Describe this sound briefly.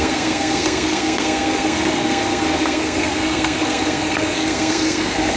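Steady mechanical hum with a constant low tone, from a machine running without a break.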